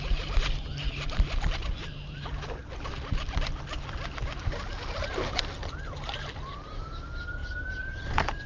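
Distant fire engine siren wailing, its pitch climbing slowly over the last couple of seconds, with some warbling glides before it. Knocks and rustling from close handling run over it.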